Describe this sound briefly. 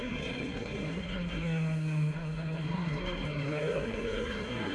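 Kawasaki ZX-10R inline-four motorcycle engine in an MK Indy kit car, heard from the cockpit at speed on track.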